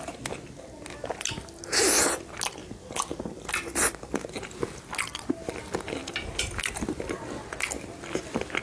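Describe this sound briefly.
Close-miked chewing with crisp, crunchy bites and wet mouth sounds: a person eating food by hand, mukbang-style.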